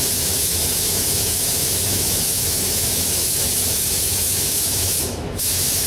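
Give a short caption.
Gravity-feed paint spray gun hissing steadily as compressed air atomises sealer primer onto a bumper.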